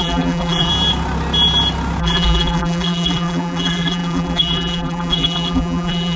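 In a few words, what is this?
backhoe loader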